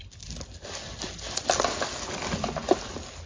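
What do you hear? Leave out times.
Cardboard shipping box and the wrapped packing inside being handled.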